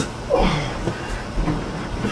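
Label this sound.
laugh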